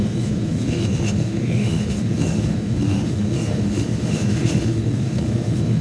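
Soft-bristled brush swept across a mesh window screen: faint, repeated scratchy swishes of the bristles on the mesh, about two strokes a second.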